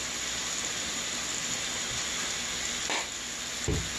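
Sliced onions frying in oil in a skillet, a steady sizzle, with fries frying in a pot alongside. Two sharp clicks, one about three seconds in and one near the end.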